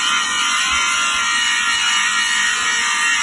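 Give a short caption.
Electric beard trimmer running steadily as it is worked up the back of the head and neck, cutting short hair.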